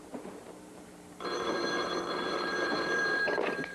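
A desk telephone's bell rings once, a single ring of about two seconds starting over a second in. It ends with the clatter of the handset being lifted off its cradle to answer after that one ring.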